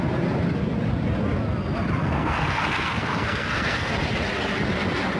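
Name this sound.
jet aircraft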